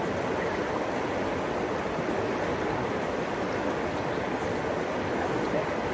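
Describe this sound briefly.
Shallow mountain trout stream rushing steadily over rocks in a riffle.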